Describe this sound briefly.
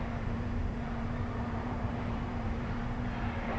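Indoor ice hockey rink ambience during play.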